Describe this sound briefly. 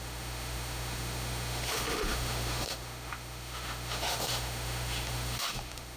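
Off-camera handling of a plastic icing bag of whipped cream clay: a few sharp clicks and crinkles over a faint steady hiss.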